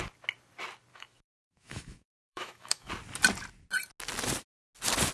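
Cutlery cutting into crisp food: a series of short crunching and scraping sounds, a few a second, with dead silence between them. The longest and loudest come in the second half.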